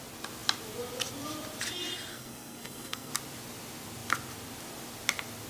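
Scattered sharp plastic clicks from a smartphone's back cover being handled and pried at the edge with a fingernail, the loudest about four seconds in, with a short creak a little after one and a half seconds in.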